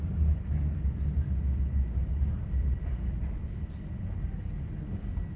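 Steady low rumble inside a Toronto Rocket subway car running on the track, with a faint thin high whine about halfway through.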